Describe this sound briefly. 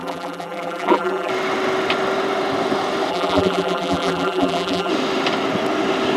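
A heavy earthmoving machine works the road.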